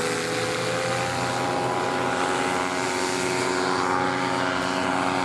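Paramotor engines and propellers running steadily, several engine tones overlapping and drifting slightly in pitch.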